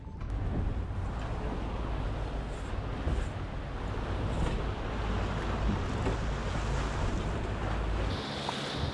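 Boat underway at trolling speed: wind buffeting the microphone over the rush of the churning wake. A heavy low rumble drops away about seven and a half seconds in, leaving a steadier, higher hiss.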